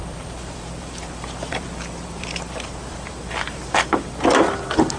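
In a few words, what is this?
van door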